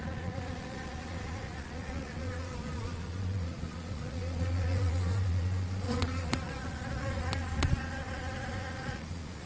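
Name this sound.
honeybee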